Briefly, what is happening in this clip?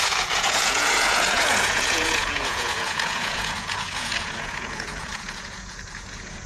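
Twin ducted fans of an E-flite A-10 Thunderbolt II 64mm EDF model jet making a low pass over the runway.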